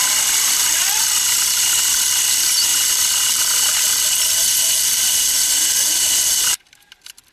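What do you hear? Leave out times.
Mini lathe running with a steady whine while the cutting tool turns the edges of a square dural aluminium block flat, with scattered ticks and brief squeals from the cut.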